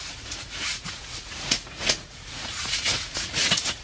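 Rustling and scattered crackles and light knocks of a person moving about and handling gear inside a tent, clothing and the straw-covered floor rustling, with several sharper clicks in the second half.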